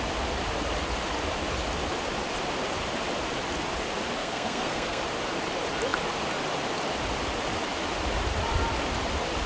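Steady rushing of stream water, an even wash of noise with no breaks.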